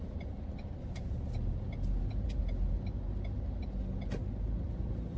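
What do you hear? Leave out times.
A car driving on wet city streets, heard from inside the cabin as a steady low rumble of engine and tyres.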